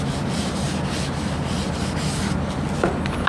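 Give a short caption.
Paper tissue rubbing and wiping over a plastic lunch box, with a couple of small clicks.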